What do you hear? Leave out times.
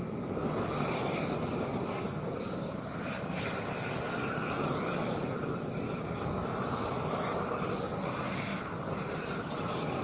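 Torch burning steadily as it heats the asphalt of a speed bump to soften it. The sound grows louder.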